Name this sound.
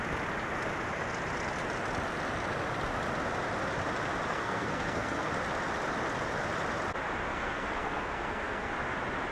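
water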